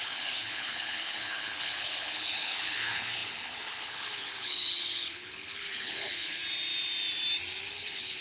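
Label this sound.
machine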